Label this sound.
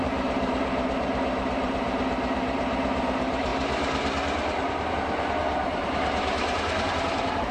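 locomotive engine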